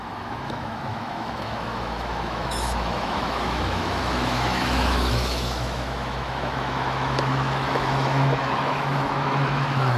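Road traffic: motor vehicles passing on the road, their noise swelling and fading, with a low engine drone that drops in pitch near the end. A few sharp clicks right at the start.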